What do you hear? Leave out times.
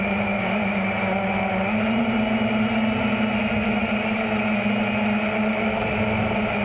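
Walkera QX350 quadcopter's motors and propellers running in flight, a loud steady buzz heard close up from its own onboard camera. Its pitch steps up and down a little now and then.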